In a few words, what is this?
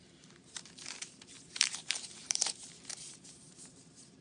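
packaging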